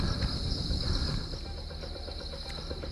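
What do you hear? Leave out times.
Dense, steady, high-pitched insect chorus in tropical bushland.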